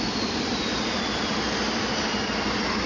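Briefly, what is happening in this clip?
2020 International A26 inline-six diesel engine running on a test stand.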